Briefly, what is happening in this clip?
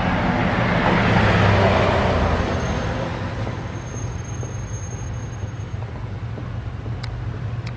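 Road traffic noise, with a car passing close by.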